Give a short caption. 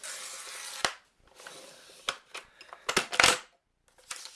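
A paper trimmer cutting through a printed paper page.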